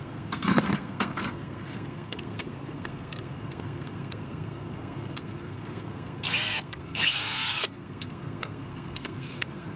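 Handheld power drill run in two short bursts of about half a second each, a little past the middle, its motor pitch rising and falling with each squeeze of the trigger; a third burst starts right at the end. Light knocks and rustling about a second in.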